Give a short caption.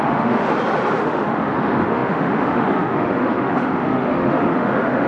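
Steady rain falling on a city street, a continuous wash of noise, with the low hum of passing traffic underneath.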